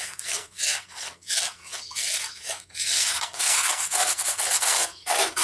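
Homemade paint being rubbed onto a wall in repeated scratchy strokes, about two a second, growing denser and louder in the second half.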